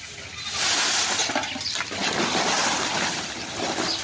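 Granular fertilizer being scooped off a plastic tarp with a metal basin and poured into a woven sack: irregular rustling, scraping and pouring, starting about a second in after a quiet moment.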